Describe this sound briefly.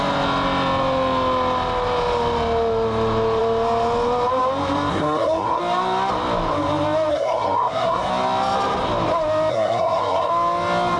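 Maserati MC12 Corsa's V12 racing engine running hard, its pitch climbing through the gears and dropping sharply at each upshift, several times over.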